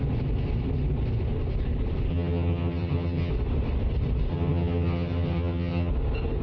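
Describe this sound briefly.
A local train running at speed on the San'in Line, heard from inside the carriage as a steady, deep rumble of wheels and running gear.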